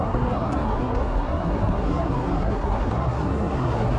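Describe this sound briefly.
Steady city traffic noise at a busy street crossing, a constant rumble beneath an elevated road.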